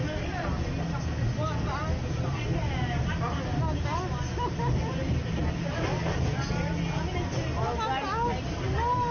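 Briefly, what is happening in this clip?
Steady low rumble of the Peak Tram funicular car running along its rails, heard from inside the car, with other passengers talking in the background.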